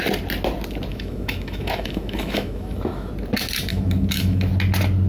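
Utility knife slitting packing tape on a cardboard box, then the flaps being pulled open and the cardboard handled, in irregular crinkling scrapes and sharp clicks. A steady low hum comes in about halfway through.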